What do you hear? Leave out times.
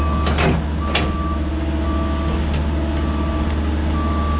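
Kobelco tracked excavator travelling.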